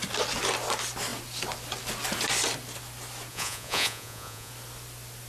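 Cardboard box being opened: the lid and flaps rustle and scrape in a string of short sounds, the sharpest about two and a half seconds in. A low steady hum underlies it and is all that is left for the last two seconds.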